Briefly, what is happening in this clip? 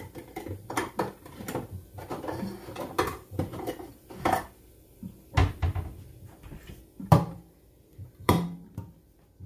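Kitchenware being handled at a stainless steel sink: irregular clinks and knocks of a metal strainer and dishes.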